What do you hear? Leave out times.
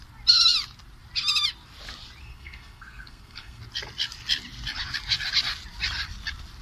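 A flock of gulls calling in flight, some single and some overlapping.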